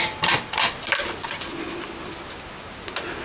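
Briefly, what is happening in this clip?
Multimeter test probes clicking and tapping against the pins and plastic housing of a transmission park/neutral switch connector: a quick run of sharp clicks.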